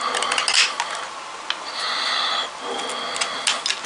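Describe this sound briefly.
A black-bladed tactical knife scrapes briefly across a small wooden stick as it carves.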